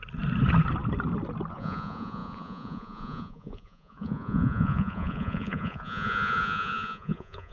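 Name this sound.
underwater water noise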